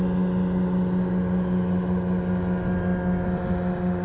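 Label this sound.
airboat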